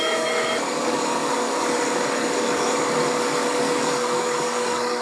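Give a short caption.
HLF 700 Series espresso machine frothing and dispensing milk onto an espresso.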